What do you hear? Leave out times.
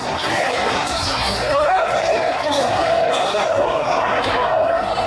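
Many voices of players and spectators talking and calling out indistinctly, echoing in a large gymnasium, with a basketball bouncing now and then on the hardwood court.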